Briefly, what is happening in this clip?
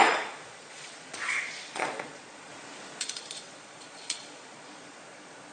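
Glass bowl and other kitchenware set down on a marble countertop.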